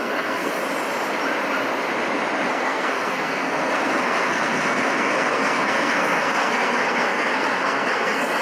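Freight train of autorack cars rolling steadily past: continuous wheel-on-rail noise with clickety-clack, growing slightly louder around the middle.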